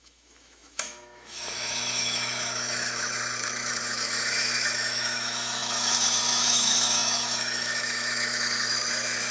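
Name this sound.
bench grinder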